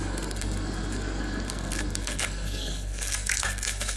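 Plastic bubble-wrap packaging being cut and torn open by hand, with faint scattered crinkles and clicks and then a denser burst of crackling and tearing a little after three seconds in. A steady low hum runs underneath.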